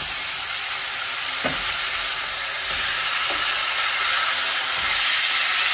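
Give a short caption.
Marinated chicken breasts sizzling in a hot grill pan while they are turned over with tongs.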